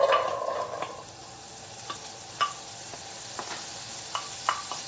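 Diced prosciutto landing in olive oil in a stainless steel skillet and sizzling: a loud burst of sizzle as it goes in, settling within about a second to a steady fry with scattered pops.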